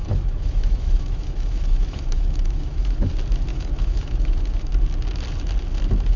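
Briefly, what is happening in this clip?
Rain falling on a moving car, over steady low road and engine rumble.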